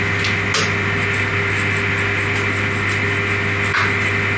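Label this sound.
keyboard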